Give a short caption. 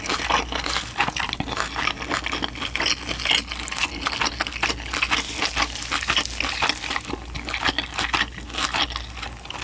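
Close-up biting, crunching and chewing of a roasted pork knuckle (Schweinshaxe): a dense run of crisp crunches and wet chewing sounds.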